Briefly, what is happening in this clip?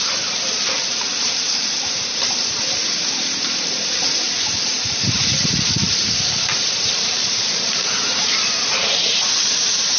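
Battered chicken pieces sizzling steadily as they fry in hot oil in a carbon-steel wok.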